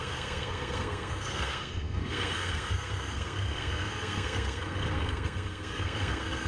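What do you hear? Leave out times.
Motorcycle engine running steadily at road speed, with wind rushing over the onboard microphone.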